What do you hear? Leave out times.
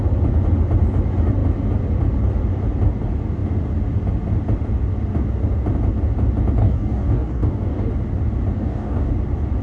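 JR Shikoku 1000 series diesel railcar running along the line at steady speed: a continuous low diesel engine drone with wheel-on-rail running noise, heard from the front of the cab.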